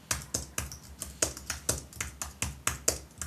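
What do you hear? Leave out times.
Typing on a computer keyboard.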